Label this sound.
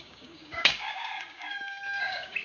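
machete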